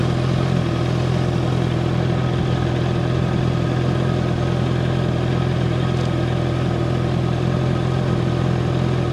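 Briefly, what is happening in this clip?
Honda CBR650R inline-four motorcycle engine idling steadily at constant pitch.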